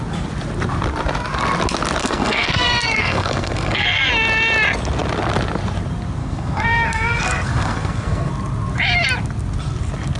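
Feral cat meowing four times, in short calls a second or two apart; the second call is the longest, about a second.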